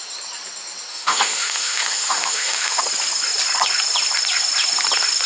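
Insects droning steadily at a high pitch. About a second in, the sound turns abruptly louder and many quick bird chirps join the drone.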